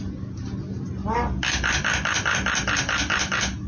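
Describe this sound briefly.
Javan myna (jalak kebo) calling.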